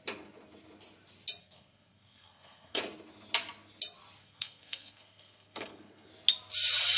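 A scattering of short, sharp clicks from the stainless steel karahi with a little oil in it, then, near the end, a loud steady sizzle starts as marinated chicken pieces go into the hot oil.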